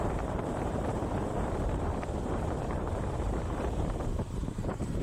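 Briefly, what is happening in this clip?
Steady wind rush buffeting the microphone on a moving motorcycle, with the bike's running and road noise underneath.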